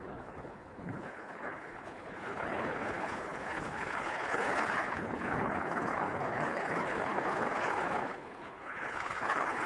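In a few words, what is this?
wind noise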